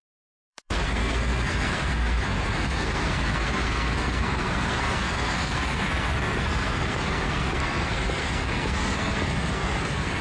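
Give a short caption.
City street traffic.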